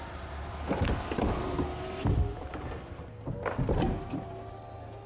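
BMW 4 Series Convertible's power side windows lowering: a faint steady motor hum under several sharp mechanical clunks, as the retractable hardtop's opening sequence begins.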